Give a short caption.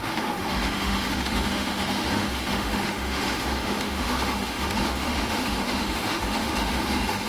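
Kenwood countertop blender running at a steady speed, its motor and blades churning a jug of thick, pulpy liquid.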